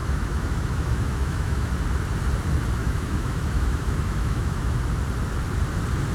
Tempelhofer Feld, Berlin, Deutschland - summer evening wind
nice and sometimes strong summer evening breeze
(Sony PCM D50, DPA4060)
Berlin, Germany, July 2014